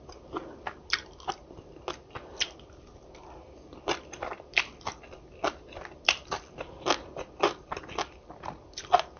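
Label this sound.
chewing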